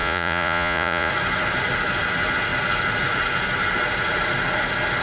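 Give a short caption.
Metal lathe running steadily, its chuck spinning a brass piston while a hand file is held against it to finish it to size.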